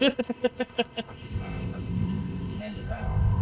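Laughter for about a second and a half, then a propane-fuelled Yale forklift's engine running steadily. It gets louder near the end as the forklift moves a heavy machine.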